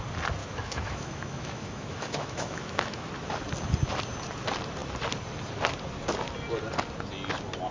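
Footsteps on pavement, short sharp steps about two a second, faint and irregular.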